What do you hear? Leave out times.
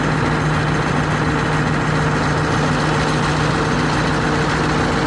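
Scania R500's V8 diesel engine running steadily while driving the loader crane's hydraulics as the boom moves.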